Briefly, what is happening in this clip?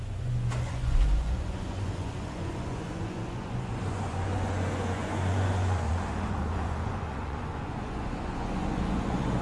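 Road traffic ambience.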